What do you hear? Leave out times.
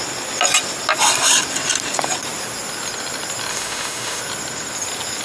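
A cleaver mincing shallot and garlic on a wooden chopping board.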